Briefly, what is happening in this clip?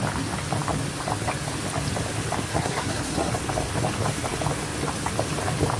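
Sliced mushrooms and minced garlic sizzling in oil in a non-stick frying pan: a steady crackle of many small pops.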